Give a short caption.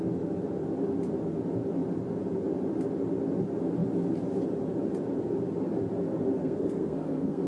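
Steady low rumbling noise with no change in level, with faint, irregular clicks scattered through it.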